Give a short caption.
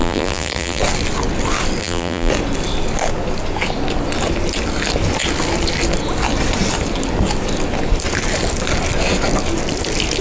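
A person eating rice and fish curry by hand: close-up chewing, with wet clicks and squishes from fingers mashing rice on a metal plate.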